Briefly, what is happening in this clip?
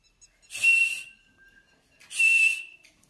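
Homemade whistles blown by mouth.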